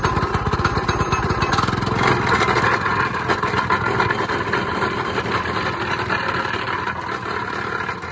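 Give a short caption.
Honda petrol engine of a wacker plate (vibrating plate compactor) running fast, the plate pounding and vibrating over gravel.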